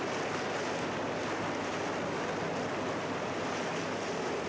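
Steady rush of wind on the microphone and of water against the hull of a boat under way, with the boat's motor running underneath as a low hum.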